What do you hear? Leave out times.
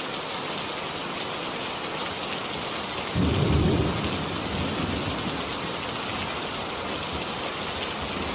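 Steady rain hissing throughout.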